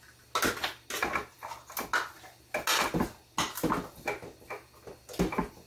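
Seasoned goat meat being tipped from a stainless steel mixing bowl into a slow cooker crock, with a wooden spoon knocking and scraping against the bowl. The sound is a series of irregular short knocks and scrapes, the loudest about two and a half seconds in.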